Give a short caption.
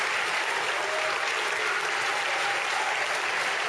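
Steady, sustained clapping from a crowd of spectators and players, with a few faint voices calling out through it.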